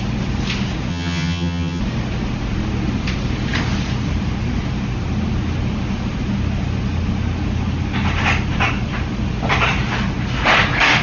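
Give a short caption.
Steady low hum of the room, with soft rustling of a blanket as a person lies down in bed.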